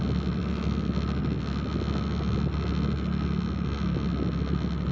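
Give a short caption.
Steady engine drone of a moving motorbike, with road and wind noise rushing over the microphone.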